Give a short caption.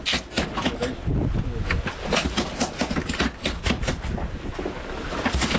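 Gusty low rumble over the microphone with a dense run of irregular sharp clicks and knocks.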